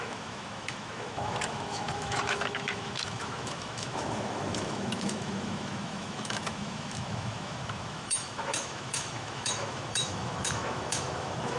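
A hammer striking a ground stake seven times, about two blows a second, driving in the anchor for a large parasol pole. A few lighter clicks and knocks come earlier.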